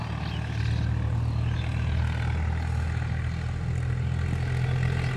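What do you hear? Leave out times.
Outdoor ambience with scattered clicks and rustles.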